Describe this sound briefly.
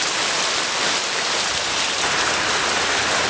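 Heavy monsoon rain pouring steadily.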